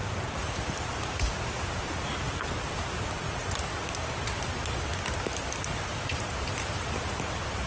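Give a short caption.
Metal spoon clinking against small clay dizi pots as stew is stirred and ladled, with clay lids being lifted and set back on. Scattered sharp clicks and taps at irregular intervals over a faint steady hiss.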